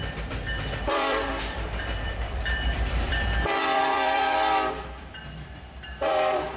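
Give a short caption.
BNSF diesel locomotives of a coal train sounding a multi-tone air horn in about six short and long blasts.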